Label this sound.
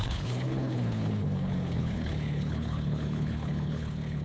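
race car engine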